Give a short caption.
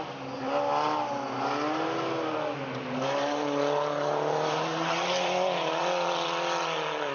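Engines of several dirt-track race cars revving hard, their pitch repeatedly rising and dropping as they accelerate and shift through the gears, with more than one engine heard at once.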